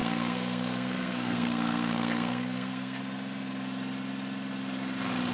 Sound effects > Other mechanisms, engines, machines
Diesel stump grinder in action on 4" to 12" stumps. For all you stump grinder fans, it's a Carlton 4400-4 Turbo Diesel. Rode NTG-3 into an SD Mixpre6.
arborist, landscape, stump, grinder, forestry, stump-grinder